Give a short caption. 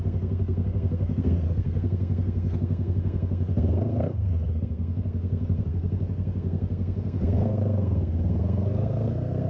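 Yamaha YZF-R25 parallel-twin engine through a Tiger aftermarket exhaust, held at steady revs for most of the time.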